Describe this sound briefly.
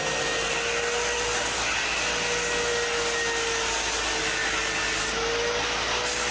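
Electric belt grinders running and sanding a wooden knife handle, the abrasive belt hissing against the wood over a steady motor hum.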